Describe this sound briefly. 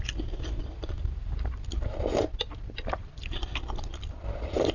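Close-miked chewing of a mouthful of instant noodles and egg, with irregular mouth clicks, over a steady low hum.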